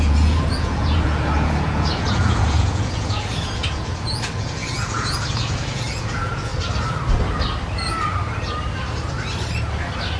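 Small birds chirping on and off in the background over a steady low rumble.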